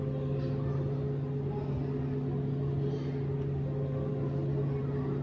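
A steady low hum with a few faint overtones, unchanging throughout.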